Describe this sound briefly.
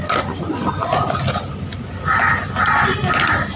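Stiff plastic basket-weaving wire being handled and pulled through the weave.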